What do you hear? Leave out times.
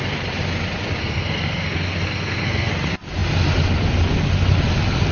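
Steady heavy rain falling, an even hiss with a low rumble underneath.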